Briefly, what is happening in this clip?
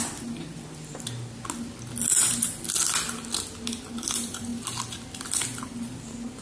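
Large cooked prawn being pulled apart by hand, its shell cracking and tearing, mixed with wet chewing and crunching: irregular clusters of short crackles and snaps.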